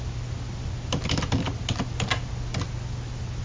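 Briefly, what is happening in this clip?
Computer keyboard typing in short scattered runs.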